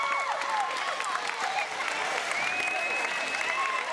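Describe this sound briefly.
A crowd in a gym cheering, with many high children's voices shouting and holding long whoops over scattered clapping.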